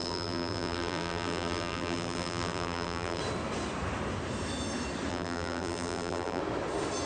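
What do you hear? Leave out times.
Freight train of tank cars and autorack cars rolling past close by: steel wheels rumbling and clattering on the rails.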